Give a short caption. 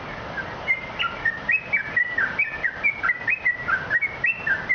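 Yellow-vented bulbul singing in full voice.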